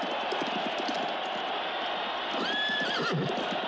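Horses' hooves clattering in a quick, uneven run over a steady noisy background, with one horse whinnying loudly for about a second near the end.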